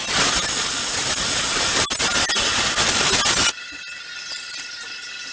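Oxy-fuel gas torch flame hissing loudly, cutting off abruptly about three and a half seconds in.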